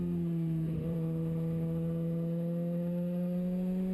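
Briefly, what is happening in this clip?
BMW S1000RR superbike's inline-four engine at full throttle, its pitch climbing through several quick upshifts.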